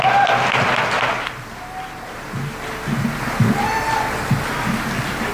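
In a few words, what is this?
clapping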